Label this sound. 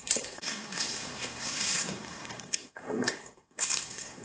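plastic packaging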